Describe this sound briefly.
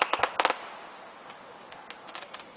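Aerial firework shells bursting.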